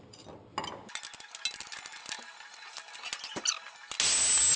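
Small clicks and rattles of a tool being fitted to an underbody pan screw. About four seconds in, a power driver runs in two short bursts with a steady high whine, backing the screw out.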